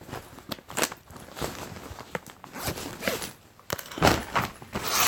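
Irregular close rustling, scuffs and clicks of things being handled near the microphone, louder for a stretch about three and a half seconds in.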